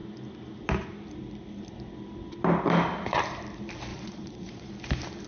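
Sharp knocks from kneading dough by hand in a bowl: one about a second in, three in quick succession around the middle, and a lighter one near the end.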